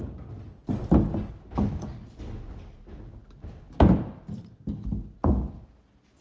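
A heavy Cummins diesel-generator water pump being shifted and turned over on a tabletop, knocking against the table in a series of dull thunks, the loudest a little under four seconds in.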